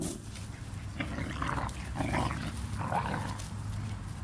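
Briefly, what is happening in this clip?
Puppies vocalizing while they play-wrestle.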